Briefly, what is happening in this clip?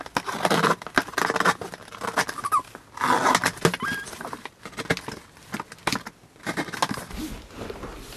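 A long cardboard parcel being opened: packing tape cut and torn along the seam, with the cardboard rustling and scraping in an irregular run of crackles, rips and knocks.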